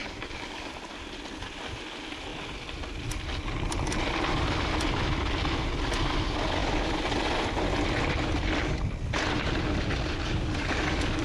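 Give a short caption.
Mountain bike descending a dirt trail: tyres rolling over the ground and the bike rattling, with wind rushing over a chest-mounted GoPro's microphone.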